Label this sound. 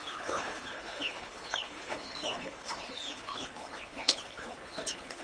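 chicken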